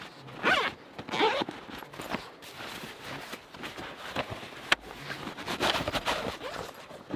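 Gear being handled: a sharp knock, squeaky rubbing and scraping about a second in, scattered scrapes and footsteps, then another sharp knock about five seconds in.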